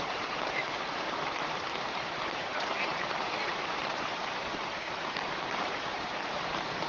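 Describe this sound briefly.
Heavy rain pouring down: a steady hiss with the fine patter of drops striking surfaces.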